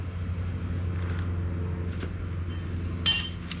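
A single bright, ringing metallic clink about three seconds in, as a ratchet wrench and socket are fitted onto the motorcycle's rear axle nut, over a steady low hum.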